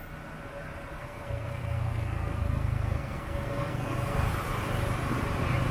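Motorbike engine running during a ride along a busy city street, with passing cars and scooters. The low engine rumble gets louder about one and a half seconds in.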